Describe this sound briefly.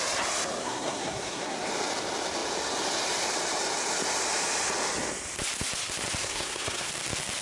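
Small Category 1 firework fountain spraying sparks with a loud steady hiss.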